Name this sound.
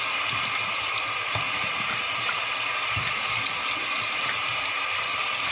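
faucet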